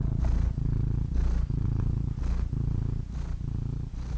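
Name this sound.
cat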